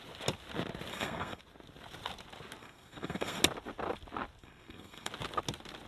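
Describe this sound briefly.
Hot tent being fastened to its arched poles: canvas rustling with a few sharp clicks scattered through it.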